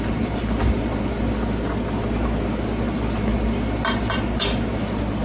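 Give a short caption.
A metal spoon clinking against pots and pans on a stove.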